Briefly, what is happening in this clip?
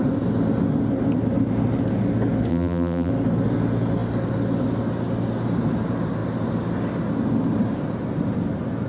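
A car driving, with steady engine and road noise heard from inside the cabin.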